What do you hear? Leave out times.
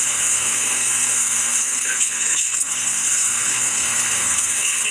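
A window-type air conditioner running: a steady loud hiss with a low hum underneath.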